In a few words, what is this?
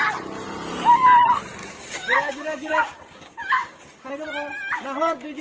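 voice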